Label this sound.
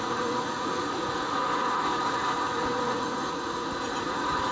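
bench grinder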